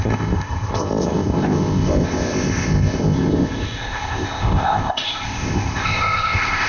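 Road traffic with motorbikes and auto-rickshaws, and a short horn beep at the start. About six seconds in, a long steady vehicle horn begins and holds.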